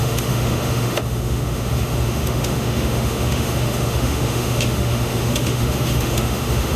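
Steady low hum of rooftop refrigeration equipment running, with a few faint metallic clicks from a copper swaging tool being handled.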